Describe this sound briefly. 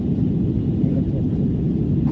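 Steady cabin noise of an Airbus airliner in flight: the even drone of the jet engines and rushing air, heaviest in the low range, holding level throughout.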